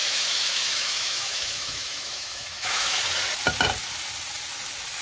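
Tadka of hot oil with cumin seeds, dried red chillies and curry leaves sizzling. About three seconds in, the sizzle jumps louder as it meets the pot of kadhi, and there are two quick metal clinks shortly after.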